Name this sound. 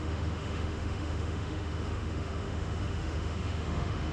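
traffic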